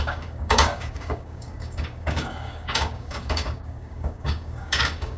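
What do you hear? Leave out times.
Irregular clicks, taps and knocks of hands working a small plastic breaker enclosure and its wiring, over a steady low hum.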